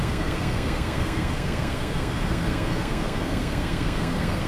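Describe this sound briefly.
Cockpit noise of a Cessna Citation XLS twin-turbofan business jet landing: a steady rush of airflow and engines with a faint thin whine.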